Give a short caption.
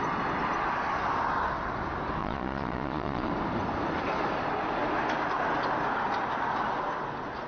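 Jet engines of a twin-engine airliner at climb thrust during a steep takeoff: a steady rushing noise that swells and eases several times.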